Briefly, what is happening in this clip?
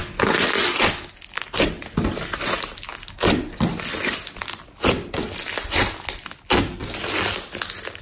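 Hands squeezing, stretching and folding thick glossy slime with small beads mixed in, making wet crackles, pops and tearing sounds in irregular bursts, with a couple of short pauses.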